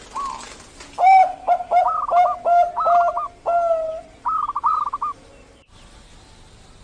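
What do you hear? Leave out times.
Bangkok-type perkutut (zebra dove) singing.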